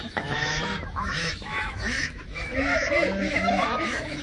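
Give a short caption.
A mixed flock of geese and ducks calling, Canada geese among them: honks and quacks overlap all the way through, with many short clicks mixed in.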